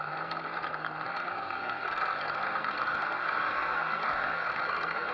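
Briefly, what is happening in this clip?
Race car's engine heard from inside the car, its pitch rising and falling as it accelerates and lifts around the track, with the car rattling.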